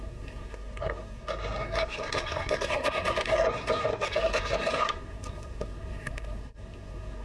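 Rapid rasping, scratching strokes that start about half a second in and run for about four seconds, then stop.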